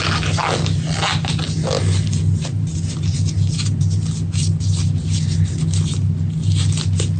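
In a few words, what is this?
rustling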